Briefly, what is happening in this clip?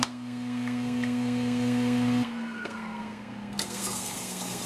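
Optical-lab lens-surfacing machine.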